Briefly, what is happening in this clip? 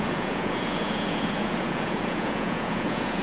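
Steady background hiss with a faint high-pitched whine.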